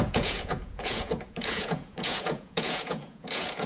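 Hand ratcheting wrench working an 18 mm nut loose, its pawl clicking in a short burst on each back stroke, about one stroke every half second. The nut is stiff all the way out.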